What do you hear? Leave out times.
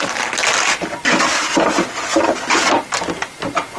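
Plastic parts bags of Lego pieces crinkling as they are tipped out of the cardboard set box.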